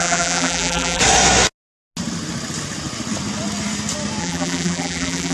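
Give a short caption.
Steady outdoor background of passing motor vehicles, with indistinct voices now and then.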